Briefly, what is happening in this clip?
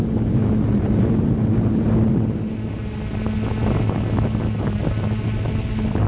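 Drone's motors and propellers buzzing steadily in flight, recorded close by the camera mounted on it, with wind buffeting the microphone.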